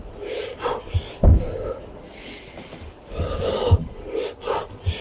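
A man breathing hard and wheezing between burpees, worn out from the exertion. Two dull thuds from the carpeted floor, about one and a half seconds in and at the very end, are the loudest sounds.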